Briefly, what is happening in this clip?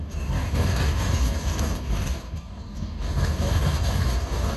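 Alstom Citadis 305 light-rail tram running on street track.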